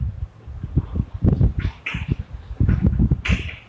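Chalk writing on a blackboard: a quick, irregular run of low knocks and light scrapes as the chalk strokes out words.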